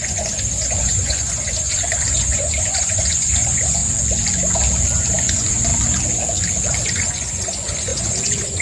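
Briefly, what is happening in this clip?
Shallow stream trickling over rocks.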